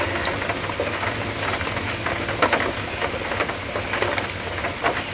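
Light rain: faint, irregular ticks of scattered raindrops landing, a few a second, over a low steady hum.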